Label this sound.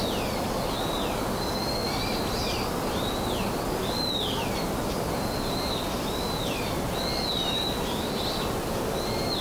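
bird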